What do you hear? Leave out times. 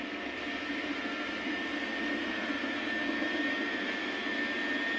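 Samsung front-loading washing machine spinning its drum on an 800 rpm cycle.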